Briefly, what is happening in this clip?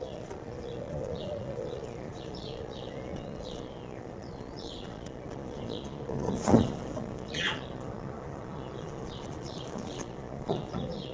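Young white doves shuffling and flapping their wings in a cage.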